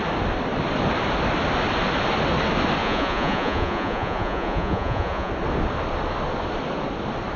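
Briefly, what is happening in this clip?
Shallow surf washing and foaming close around the microphone, a steady rush of water, with wind on the microphone.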